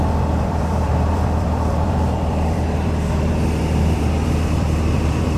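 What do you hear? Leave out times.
Light single-engine airplane's piston engine and propeller droning steadily, heard from inside the cockpit.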